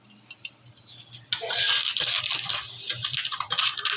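Plastic cling film crinkling and crackling as it is drawn over a tray of dough balls. It starts about one and a half seconds in, after a few light clicks.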